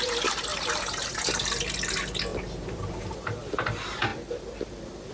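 Tap water running and splashing into a stainless-steel pot of eggs for about three seconds, then a few light knocks.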